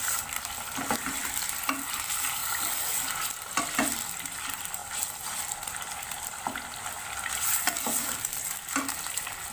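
Chicken pieces sizzling steadily in hot oil on a high flame in a karahi, at the searing stage before they turn golden. Irregular clicks and scrapes, roughly one a second, come from a spoon stirring the chicken against the pan.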